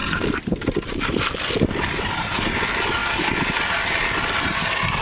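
Power ice auger running and boring through the ice, a steady engine-and-grinding noise that cuts off near the end.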